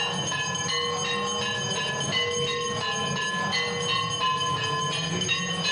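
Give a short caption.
Temple bells ringing continuously for aarti, several metallic tones held steady without a break over a dense low rumble.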